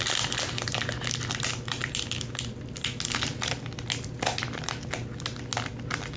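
Shiny foil trading-card pack wrapper crinkling and crackling in the fingers as it is worked open by hand, in short irregular crackles that are busiest near the start.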